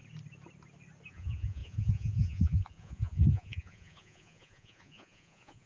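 A cluster of low rumbling bursts on the phone's microphone for about two seconds, starting about one and a half seconds in, typical of wind buffeting or handling while the phone is moved. Behind it is a faint outdoor background of scattered small chirps and a thin, steady high tone.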